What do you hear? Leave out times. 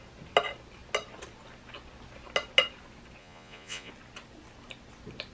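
Close-miked eating: chewing with scattered sharp clicks of a metal fork against a glass bowl and plate, a few louder clinks standing out.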